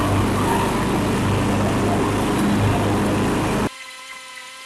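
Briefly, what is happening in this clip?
Craftsman riding lawn mower's engine running with the blades cutting tall grass, a steady drone.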